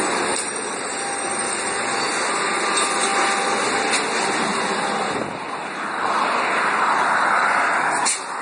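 Cabin noise of a 2001 New Flyer C40LF transit bus with a Doosan CNG engine, running and moving along the road. From about six seconds in, a louder rushing hiss builds over it and cuts off sharply about two seconds later, after which everything is quieter.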